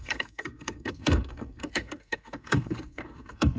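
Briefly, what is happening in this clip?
Automatic gear shifter of a Toyota Tundra being worked toward neutral with a screwdriver held in the shift-lock override slot: a dozen or so irregular clicks and knocks from the lever, screwdriver and console. The lock is being released by hand because the battery is disconnected.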